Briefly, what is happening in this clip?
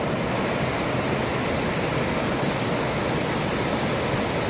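Roadside waterfall: a steady, even rush of falling water.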